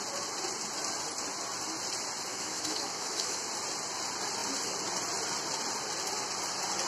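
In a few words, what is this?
rain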